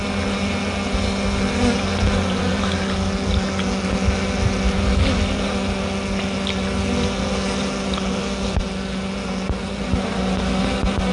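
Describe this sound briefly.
Honeybees buzzing in flight, a steady hum.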